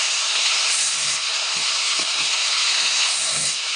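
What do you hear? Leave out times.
Angle grinder with a cutoff wheel cutting through 1/8-inch steel flat stock: a steady, high, hissing grind that starts and stops abruptly, swelling briefly several times as the wheel bites.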